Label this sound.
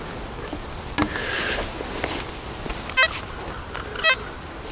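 metal detector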